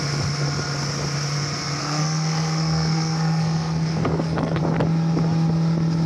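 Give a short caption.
Suzuki outboard motor driving a rigid inflatable boat at speed, its steady engine note over rushing wind and water.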